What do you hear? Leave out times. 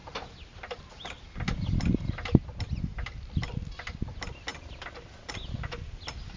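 Hydraulic floor jack being pumped to lift a truck's rear axle: a long run of quick, even clicks, with a dull push on each handle stroke.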